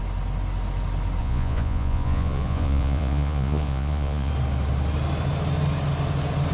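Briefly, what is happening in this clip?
Heavy diesel engine of a Sany SY215C hydraulic excavator running and pulling harder and easing off in turn as its bucket digs mud.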